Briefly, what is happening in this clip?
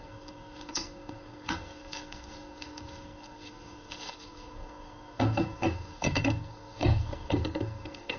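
Light, scattered clicks and knocks of small metal moped-engine parts being handled over a faint steady hum.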